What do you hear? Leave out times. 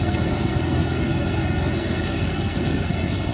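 Engine of a passenger excursion boat running with a steady low hum as it pulls away across the lake.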